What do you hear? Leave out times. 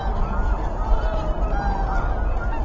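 A large flock of common cranes calling, with many overlapping trumpeting calls rising and falling without a break.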